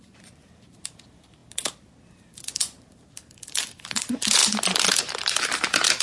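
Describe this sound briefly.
Plastic wrapping on an LOL Surprise ball being peeled and crinkled by hand: a few scattered crackles.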